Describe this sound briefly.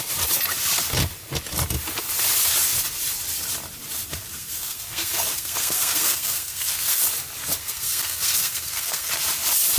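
Fabric rustling and handling noises as a blanket, a jacket and nylon down booties are moved about, with scattered knocks and clicks.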